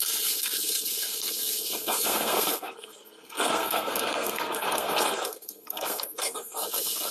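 Metal hand tools clinking and scraping against a diesel engine block as a wrench and hex key work its bolts, a scatter of sharp clicks over a steady hum and hiss, with a brief quieter gap partway through.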